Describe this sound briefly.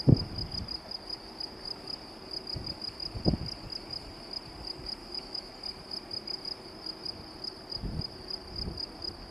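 Insects chirring steadily in the grass, a fast-pulsing high trill that never stops. Irregular low thumps break in now and then.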